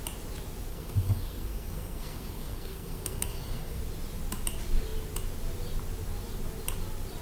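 Computer mouse buttons clicking: about eight faint, sharp single clicks, scattered irregularly and some in quick pairs, over a low steady hum.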